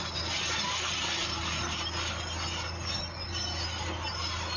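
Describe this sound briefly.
Bulldozer's diesel engine running steadily, with high metallic squealing and squeaking from its steel crawler tracks as it moves.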